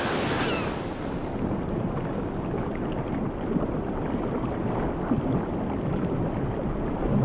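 Sea water at the surface, a steady wash of small waves, that turns duller and muffled about one and a half seconds in, as underwater ambience with the high end gone.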